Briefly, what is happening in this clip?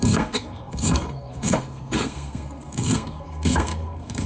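Kitchen knife chopping food on a plastic cutting board.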